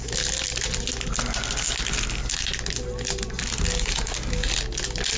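Foil wrappers of basketball trading-card packs crinkling and tearing as they are handled and opened: a quick, irregular run of crackles.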